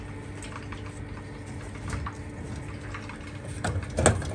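Steady low hum of an oven, with scattered light ticks and one louder knock a little after three and a half seconds in.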